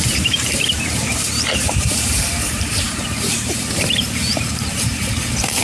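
Water buffalo grazing close up: cropping and chewing dry grass with soft snuffling, as scattered short clicks and rustles. A sharper click comes near the end.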